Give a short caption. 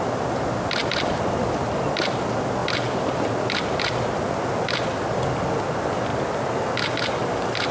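Camera shutter clicking repeatedly, in pairs and quick runs of sharp clicks.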